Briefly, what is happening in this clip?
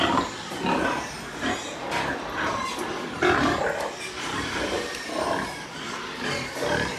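Pigs in metal pens grunting and squealing over and over in short, irregular calls.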